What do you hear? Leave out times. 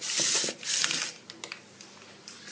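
A cake pan being put into a kitchen oven: a few separate short knocks and scrapes of the metal pan and the oven door opening and closing.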